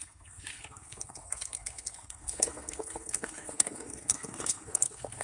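Footsteps on dry grass and gravelly ground: a scatter of small, irregular clicks and scuffs.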